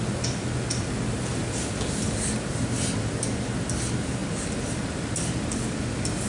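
Pen tip tapping and scraping against an interactive whiteboard as lines are drawn, in short, irregular strokes over a steady low hum.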